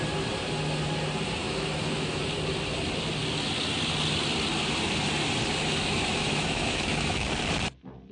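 Steady drone of a B-24 Liberator's four radial engines and propellers in flight, heard inside the bomber with loud wind rush. It cuts off suddenly near the end.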